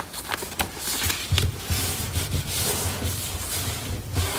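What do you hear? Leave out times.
A sheet of paper being folded by hand, the creases pressed and rubbed flat with the fingertips: quiet crinkling and rubbing with scattered sharp crackles.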